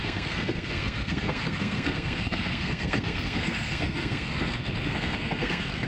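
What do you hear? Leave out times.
Pakistan Railways passenger coaches passing close by on the track, steady rolling noise of wheels on rail with a continuous clatter of clicks as the wheels cross the rail joints.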